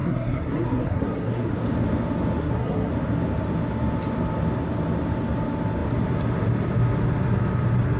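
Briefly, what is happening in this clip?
Electric blower running steadily, forcing air into a metal-melting furnace.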